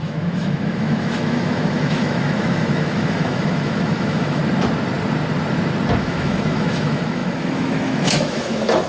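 Ninja dual-zone air fryer's fan starting up and running with a steady low whir as it begins air frying. Near the end it runs down, with a few clicks and knocks as the baskets are pulled out of the drawers.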